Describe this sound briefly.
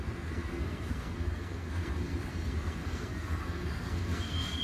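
Covered hopper cars of a Canpotex potash freight train rolling past, with a steady low rumble of wheels on rail. Several short, high-pitched wheel squeals come through along the way.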